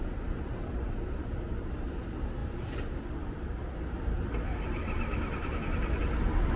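City street traffic: a car's engine and tyres going by, growing louder in the last couple of seconds, with a brief sharp sound about two and a half seconds in.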